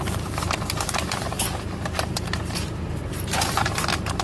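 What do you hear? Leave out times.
Crinkling of a food wrapper and chewing, in irregular crackly bursts, over the steady low hum of a car.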